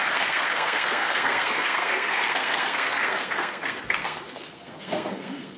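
Audience applauding, many hands clapping at once, dying away about three and a half to four and a half seconds in.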